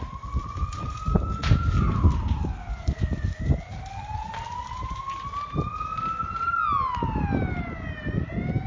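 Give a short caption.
Fire engine siren wailing.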